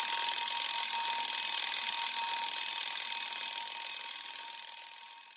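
An alarm bell ringing continuously, loud and steady, fading away and stopping shortly before the end.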